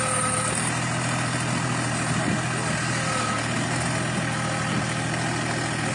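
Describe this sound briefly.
Engine of a riding rice transplanter running steadily as the machine works through the paddy.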